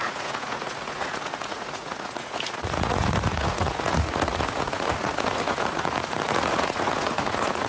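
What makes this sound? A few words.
rain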